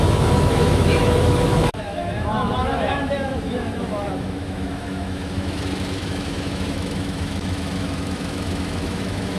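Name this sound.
factory machinery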